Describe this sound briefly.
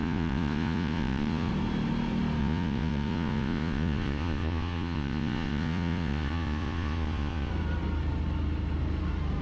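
CFMOTO CForce ATV engine running under way on a dirt trail, its note rising and falling gently with the throttle.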